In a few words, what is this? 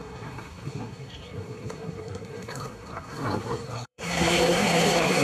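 backhoe loader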